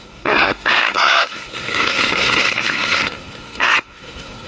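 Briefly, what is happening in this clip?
Crows cawing.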